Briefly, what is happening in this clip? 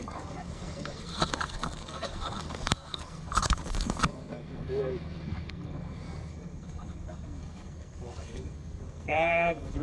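Background voices over a steady low hum.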